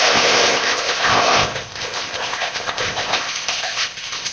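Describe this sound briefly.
Clear plastic packaging crinkling and rustling in irregular handfuls as baby socks and a hat are unwrapped.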